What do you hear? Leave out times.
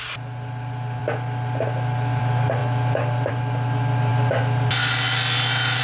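Small angle grinder grinding steel in several loud spells. Between the spells its motor keeps running with a steady hum, with a few sharp ticks.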